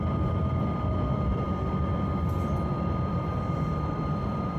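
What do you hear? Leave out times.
Toyo IGBT-VVVF inverter and running gear of a JR West 227 series 500 electric train slowing into a station.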